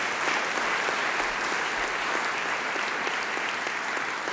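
Audience applause: many people clapping steadily in a hall.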